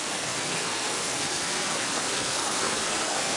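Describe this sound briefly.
Waterfall pouring onto rock: a steady, dense rushing of falling water.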